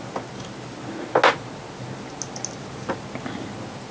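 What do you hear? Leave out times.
Light clicks of a brass lock cylinder and picks being handled.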